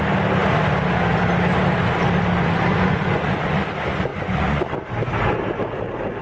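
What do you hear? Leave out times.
An open-top jeep's engine running as it drives along a rough dirt trail, with wind rumbling on the microphone and frequent knocks from the bumps.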